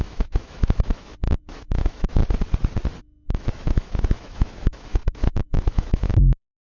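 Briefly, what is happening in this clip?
Harsh, extremely loud, heavily clipped crackling noise like distorted static.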